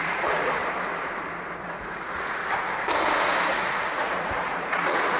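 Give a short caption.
Ice hockey play.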